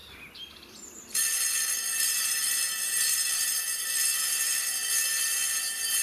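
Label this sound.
crossing bell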